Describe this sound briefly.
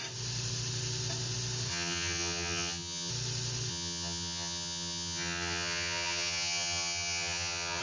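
Grizzly 2x72 belt grinder running while an AEB-L stainless steel knife blade is pressed against the moving belt and ground in repeated passes.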